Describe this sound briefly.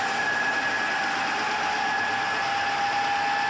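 GIDUE MASTER Combat flexographic label press running: a steady mechanical hum with a constant high whine that holds at one pitch throughout.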